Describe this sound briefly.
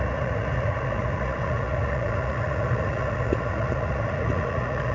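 Steady mechanical drone, picked up by an underwater camera: a low hum with many held tones and a wash of noise.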